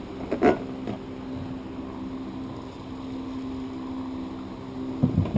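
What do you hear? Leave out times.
Knocks and clunks of a plastic jerry can of diesel being handled and tipped over a plastic tub.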